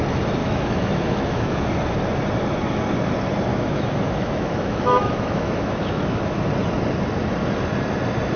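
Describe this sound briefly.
City street traffic noise, a steady rush of passing vehicles.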